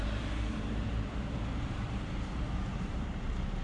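A motor vehicle engine running steadily nearby, a low rumble with a steady hum in it, over a wash of outdoor noise.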